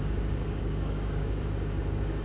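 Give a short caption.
Steady engine hum and road noise heard inside a moving city bus.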